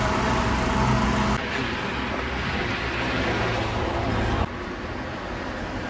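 Street traffic noise with a steady low engine hum from a motor vehicle running. The sound drops abruptly twice, about one and a half and four and a half seconds in, getting quieter each time.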